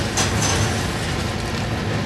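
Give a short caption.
A wok of clams in broth boiling hard on a gas burner: a steady bubbling and burner noise, with a few sharp clinks of a metal ladle against the wok.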